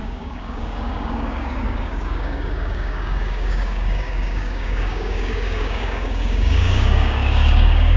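Road traffic passing on a city street, growing louder, with a large vehicle's deep engine rumble coming in close about six and a half seconds in and loudest near the end.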